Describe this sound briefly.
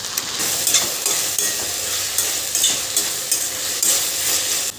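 Cumin seeds and dried red chillies crackling faintly in hot oil in a stainless-steel kadai.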